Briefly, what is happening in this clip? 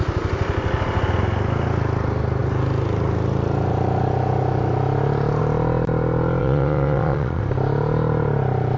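Yamaha Y15ZR's freshly rebuilt 150 cc single-cylinder four-stroke engine, being run in. It idles with even pulses.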